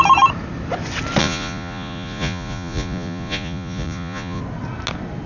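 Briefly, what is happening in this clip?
Mobile phone ringing with an incoming call.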